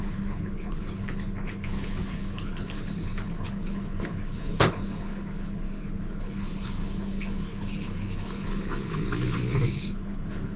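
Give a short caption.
Handling noises during ear treatment of a dog with ear medicine.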